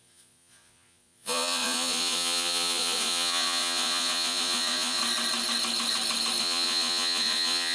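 A few faint handling clicks, then about a second and a half in a band saw comes in abruptly, running steadily with a constant hum and a high whine as its blade slices a trapezoid-shaped wedge block off the end of a wooden board.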